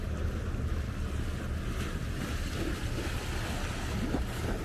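Wind buffeting the microphone in a steady low rumble, over the wash of choppy lake water against the waterfront.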